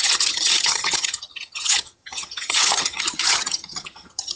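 Plastic cello wrapper of a Panini Prizm football card pack crinkling and tearing as it is opened by hand, in a run of crackling bursts, loudest about a second in and again near three seconds in.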